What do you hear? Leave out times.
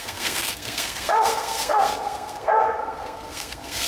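Walker coonhound barking treed.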